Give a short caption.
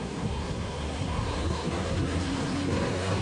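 Subaru Impreza WRX STI's turbocharged flat-four boxer engine revved with the car standing still.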